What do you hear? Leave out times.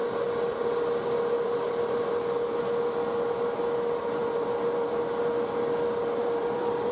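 British Rail Class 92 electric locomotive running, giving a steady electric hum with one constant pitched tone over the noise of its equipment, unchanging throughout.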